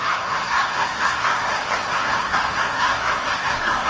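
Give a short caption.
Model railway train running around the layout, heard close up from on board: a steady clatter of wheels on the track with fast, repeated clicks.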